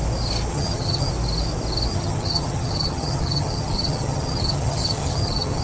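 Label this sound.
insect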